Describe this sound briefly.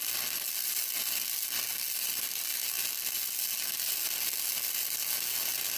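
MIG welder arc crackling and sizzling steadily, laying weld onto a snapped engine flywheel bolt to build it up for extraction.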